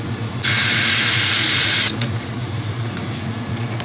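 Battery-powered surgical drill running in one burst of about a second and a half, a high-pitched whine with hiss that cuts off suddenly, as it drives a threaded pin through the femoral cutting block into the plastic sawbone femur.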